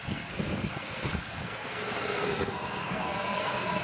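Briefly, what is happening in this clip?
Kintetsu 7020 series electric train running into an underground station platform and braking, its cars rumbling past.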